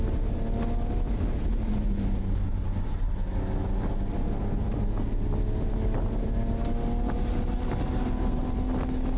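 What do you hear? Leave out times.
BMW E46 3 Series track car's engine heard from inside the cabin at speed.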